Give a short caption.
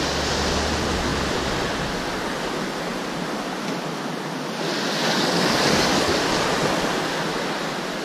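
Ocean surf breaking and washing in long swells that rise and fall, with wind buffeting the microphone.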